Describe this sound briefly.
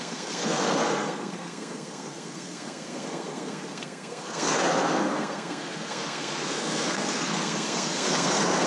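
Black Sea waves breaking on the shore.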